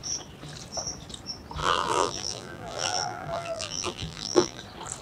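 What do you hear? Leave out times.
Close mouth and hand sounds of people eating rice and curry by hand: wet chewing, lip smacks and fingers mixing rice on steel plates, in short irregular clicks.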